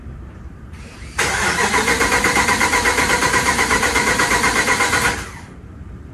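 Starter motor cranking a car engine on a jump start, with even rhythmic pulses for about four seconds. The engine does not catch, and the cranking stops.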